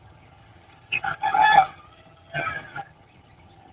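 An animal crying out twice in short pitched calls, the first longer and louder, the second a moment after it.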